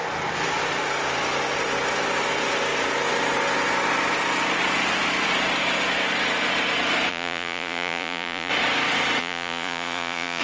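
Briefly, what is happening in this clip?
Pressure-washer skid's 479cc Vanguard twin-cylinder gas engine running steadily, driving the belt-drive pump.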